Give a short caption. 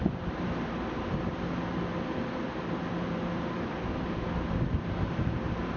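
BART train standing at the platform with its equipment running: a steady mechanical hum with a few held tones and some low rumble.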